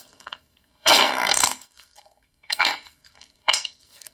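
Thick red liquid slime squeezed out of the cut corner of a plastic bag, spluttering and squelching as trapped air bursts out with it. There is one long splutter about a second in, then two shorter ones.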